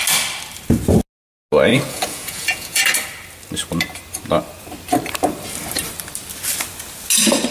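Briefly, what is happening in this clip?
Metal tools and steel parts clinking and clattering while a socket wrench on a long extension bar works the bolts off a Land Rover front axle swivel housing.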